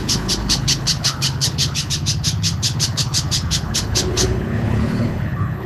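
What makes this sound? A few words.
spiderhunter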